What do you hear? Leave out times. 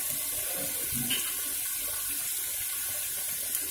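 Mini bread pakoras in gram-flour batter deep-frying in hot oil in a kadhai on a low flame.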